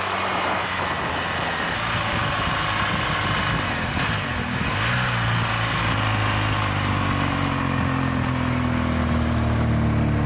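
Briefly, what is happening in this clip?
BMW motorcycle engine heard from on board with wind rush.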